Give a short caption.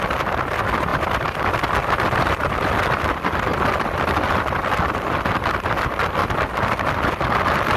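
Steady rushing wind and tyre noise from a vehicle driving along a highway.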